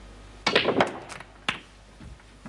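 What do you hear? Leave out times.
Snooker balls on a match table.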